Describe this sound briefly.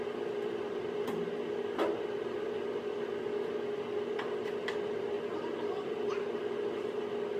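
Steady electrical hum from a Hobart welder.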